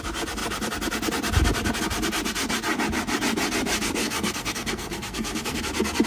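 Fine abrasive paper rubbed by hand over the bare wooden top of a viola in rapid, even back-and-forth strokes. It is the last sanding of the body in the white before the ground goes on.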